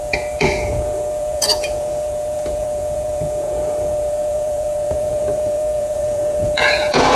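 Knife and fork clicking lightly against a metal broiler pan while a ground-beef mock steak is cut, with a louder clatter of cutlery about seven seconds in. A faint steady hum runs underneath.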